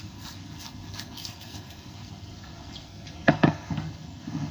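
Crushed garlic cloves dropped into water in an aluminium wok, a sharp splash at the start followed by small drips and ticks. About three seconds in come two sharp knocks and a few weaker ones.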